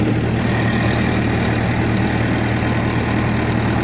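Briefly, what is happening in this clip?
Kartar combine harvester's diesel engine running steadily with a low, even hum.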